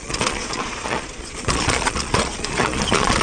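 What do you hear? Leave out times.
Mountain bike descending a rocky trail: tyres rolling over loose stones and rock, with irregular knocks and rattles from the bike over the bumps, over a steady low rumble.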